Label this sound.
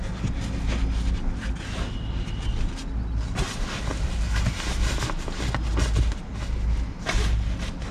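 seat protector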